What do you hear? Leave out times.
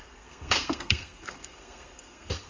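Honda CRX manual gear shifter, fitted with a short-throw shifter and solid aluminum linkage bushings, being rowed through the gears. It makes a series of short, sharp clunks as the lever snaps into each gate, some coming in quick pairs.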